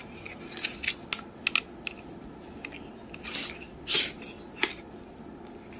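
Scattered light clicks and knocks of plastic Godzilla action figures being handled and posed, with a brief louder rustling swish about three and a half seconds in.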